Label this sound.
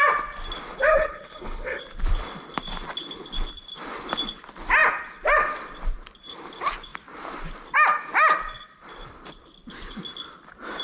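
hound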